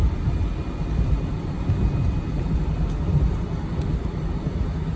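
Steady low rumble of a car's tyres and engine on the road, heard from inside the moving car.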